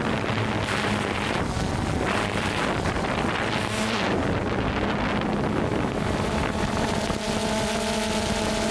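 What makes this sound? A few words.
drone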